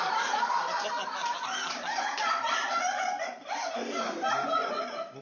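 A group of people laughing loudly together, easing off briefly about three and a half seconds in and then picking up again.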